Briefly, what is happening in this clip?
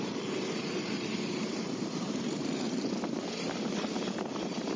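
Motorcycle engine running at low speed while creeping through jammed traffic, mixed with the engines of the cars, trucks and buses alongside.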